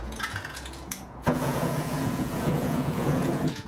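Aerosol spray paint can hissing in one continuous burst of about two seconds, cutting off sharply, after a couple of light clicks from the can being handled.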